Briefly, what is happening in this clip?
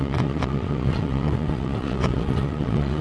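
Cabin noise of an ATR 72-500 turboprop descending to land: the steady drone of its propellers and engines, with a deep low hum.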